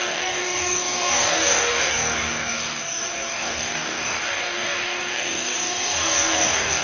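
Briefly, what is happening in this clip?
Electric RC helicopter (Gaui Hurricane 550) in aerobatic flight: a steady high whine from the motor and drivetrain over the whooshing of its 500 mm carbon-fibre rotor blades. The pitch dips and rises as the blades load up in manoeuvres.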